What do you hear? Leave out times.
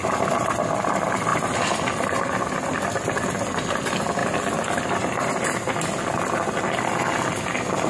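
Sinigang na isda (fish sour soup) boiling in a stainless steel pot: a faint, steady bubbling made of many small pops.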